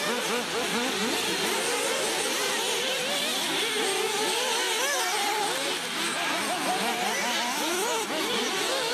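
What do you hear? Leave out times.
Several radio-controlled off-road racing buggies running around a dirt track, their small engines revving up and down over each other continuously.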